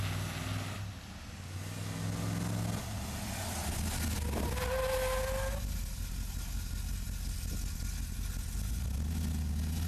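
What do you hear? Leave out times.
Lifted Dodge Ram pickup driving on a street, its engine revving up and down through repeated runs and stops.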